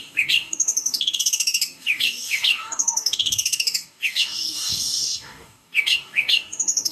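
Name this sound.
shrike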